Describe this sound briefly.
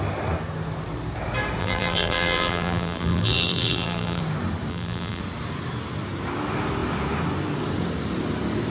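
City street traffic: engines of cars, a bus and motorcycles running and passing.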